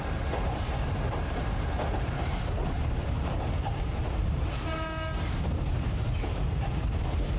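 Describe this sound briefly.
Diesel railcar on the Kominato Railway line running, heard inside the carriage: a steady low rumble of engine and wheels with repeated clicks of the wheels over rail joints.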